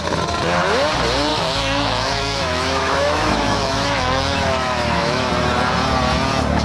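Side-by-side UTV engine revving up and down over and over while the vehicle spins donuts, its tyres spinning and sliding on the loose dirt.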